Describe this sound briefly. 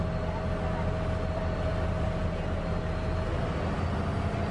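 Tender boat's engine running steadily under way, with water rushing and splashing along the hull.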